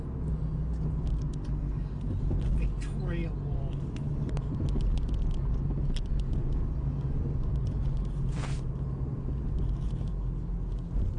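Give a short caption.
Car engine and road noise heard from inside the cabin while driving: a steady low rumble.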